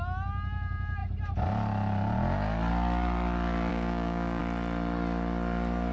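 Yamaha Wolverine RMAX 1000's parallel-twin engine, fitted with a performance tune and performance muffler, idling. About one and a half seconds in it goes to full throttle for an acceleration run: the revs climb for about a second and a half, then hold steady at high revs, and the sound cuts off abruptly near the end.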